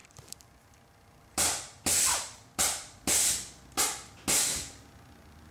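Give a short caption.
Air-ride suspension letting air out of the bags in a string of a dozen or so short, sharp hisses, coming in clusters of a few at a time, as the car is lowered onto its wheels.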